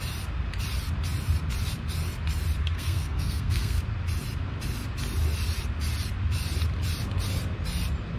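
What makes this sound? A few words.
spray paint can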